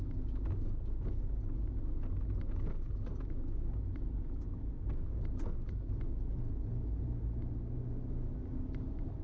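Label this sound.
car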